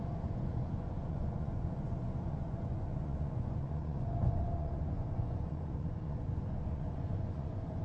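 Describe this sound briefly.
Mercedes-Benz O405NÜ low-floor city bus's diesel engine running steadily under way, with a low rumble and a high drivetrain whine that drifts slowly in pitch.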